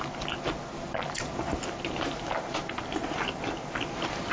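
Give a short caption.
Close-miked chewing of soft, creamy cream-sauce pasta with mushrooms: wet mouth clicks and smacks, steady through. Three louder, longer noises stand out.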